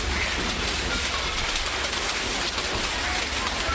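Steady, even rushing noise of water, like a stream or rain, holding level throughout with a low hum beneath it.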